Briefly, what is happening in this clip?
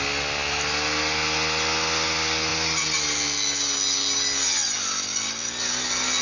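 Two-stroke brush cutter with a toothed saw blade running at high revs while cutting through a large buckthorn trunk; the tooth blade is a bit dull.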